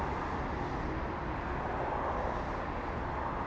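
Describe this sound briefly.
Steady outdoor road traffic noise, an even continuous rumble and hiss with slow gentle swells.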